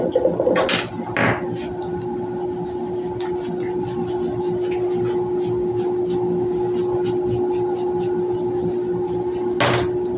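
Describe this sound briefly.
Small metal nail tools on toenails.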